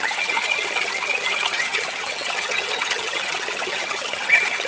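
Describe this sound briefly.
River water flowing steadily over rocks, with a songbird singing short phrases of chirps several times over it.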